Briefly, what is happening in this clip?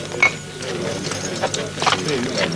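Irregular clacking footsteps of a group walking on hard ground.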